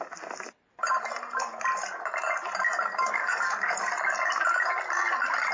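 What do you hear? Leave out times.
Biscuits falling onto china teacups and saucers.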